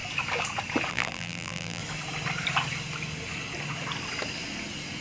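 Water trickling and dripping, with small splashes and short wet ticks as hands scrub lather through a small dog's soaked coat.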